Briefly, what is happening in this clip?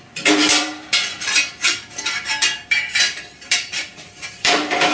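Sheet-steel patch panel pieces clattering and scraping against the truck's steel core support as they are held up, shifted and test-fitted.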